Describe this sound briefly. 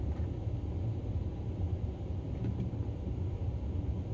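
Items being handled and set down in the back of a tuktuk.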